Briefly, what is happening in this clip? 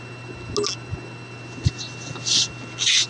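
A few short scratchy rustles and one sharp click as hands handle cardstock and pull tape from a roll.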